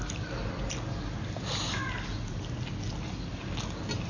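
Fingers mixing cooked rice and fried okra on a steel plate: soft squishing with a few light clicks, the first two about a tenth of a second and just under a second in.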